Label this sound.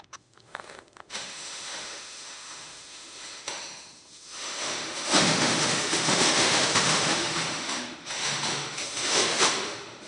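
plastic bag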